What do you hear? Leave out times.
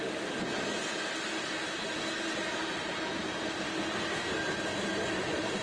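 A mixed freight train's cars rolling steadily past: the continuous rumble and rattle of steel wheels on the rails, with steady ringing tones running through it.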